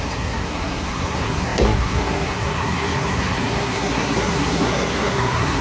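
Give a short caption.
Steady hum of a car idling.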